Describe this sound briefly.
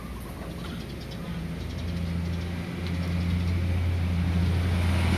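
A motor vehicle engine running.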